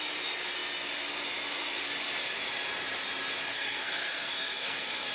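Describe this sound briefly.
Skilsaw table saw running with its blade tilted to 15 degrees, bevel-ripping a 2x4 lengthwise: a steady whine of the motor and blade cutting through the wood.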